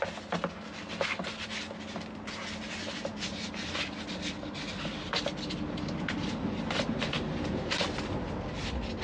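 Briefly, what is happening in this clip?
Handling sounds of unpacking: a foam insert being lifted out of a cardboard box and cables taken out, with rubbing and scattered light clicks and taps.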